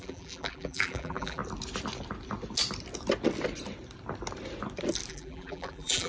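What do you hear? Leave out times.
Close-up mouth sounds of chewing and lip-smacking, with several sharp, wet clicks, between sips of soda through a straw.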